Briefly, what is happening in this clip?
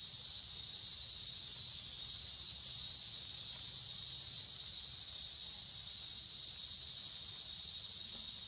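Dense insect chorus: a steady, high-pitched drone that holds at an even level.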